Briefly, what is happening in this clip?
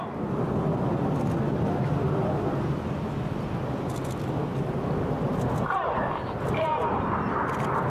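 Rushing jet noise from BAE Hawk T1 trainers' turbofan engines passing overhead.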